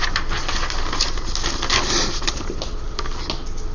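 Light, irregular clicks and taps over a faint steady background hum, with no speech.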